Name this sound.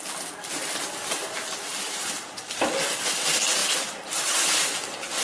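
plastic bag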